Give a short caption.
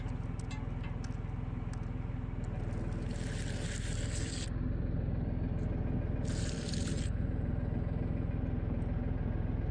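Valtra A93 tractor's diesel engine running steadily under way.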